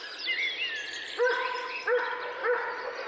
Route de la Tuilerie, Massignieu-de-Rives, France - chien en laisse au loin et oiseaux de printemps.
chien en laisse au loin et oiseaux de printemps.
Tascam DAP-1 Micro Télingua, Samplitude 5.1
21 April 1998